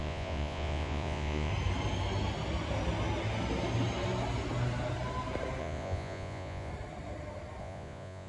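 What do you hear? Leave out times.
Passenger multiple-unit train pulling out of a station platform.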